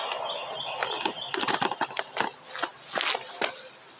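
A few irregular light knocks and scuffs, about seven across the few seconds, as a handheld camera is tilted down and rubber-soled shoes shift on a concrete pad. Faint bird chirps early on.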